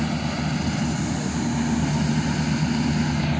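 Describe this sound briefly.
Yanmar YH700 rice combine harvester running steadily as it harvests standing rice, a continuous engine drone at a constant pitch.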